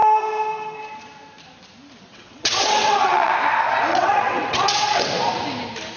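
Kendo kiai: one long shout held on a steady pitch for about a second and a half at the start, then from about two and a half seconds in, loud shouting from the fighters with a few sharp cracks of bamboo shinai striking.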